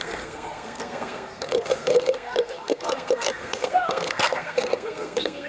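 Thin plastic bottle crackling in a run of sharp clicks as a hand squeezes and shakes it to push out wet fake snow. The clicks come thick and fast from about one and a half seconds in.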